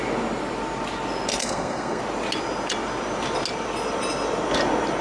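Half a dozen sharp metallic clicks and taps as metal parts and tools are handled at a stopped three-jaw lathe chuck, over a steady workshop hum.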